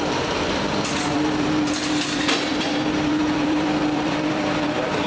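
Clay-brick extruder and cutting machine running with a steady droning hum, with a few sharp clanks in the middle.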